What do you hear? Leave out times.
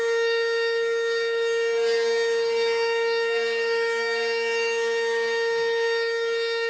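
Sentry 10V2T outdoor warning siren sounding during a test, holding a loud, steady alert tone at a constant pitch with no rise or fall.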